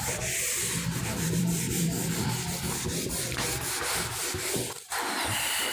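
Continuous scratchy rubbing over a low steady hum, breaking off briefly about five seconds in.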